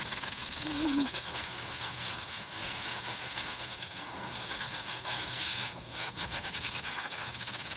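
Compressed air hissing from an air-compressor blow-gun nozzle aimed at a fidget spinner, driving it at high speed. The hiss is steady, with two short dips about midway.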